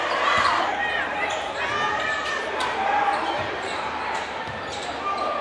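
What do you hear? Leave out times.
Live basketball game sound in a gym: a basketball bouncing on the hardwood court amid steady crowd chatter.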